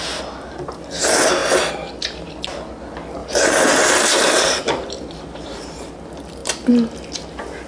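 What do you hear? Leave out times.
Eating sounds: chewing with many small clicks and taps, and two long, loud slurps of ramen noodles.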